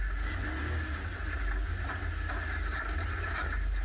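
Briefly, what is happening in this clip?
Off-road vehicle engine running hard at speed, with heavy wind buffeting and rumble on an action camera's microphone and a few short knocks from the rough track.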